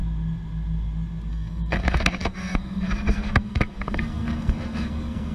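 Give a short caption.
Motorboat engine running under way.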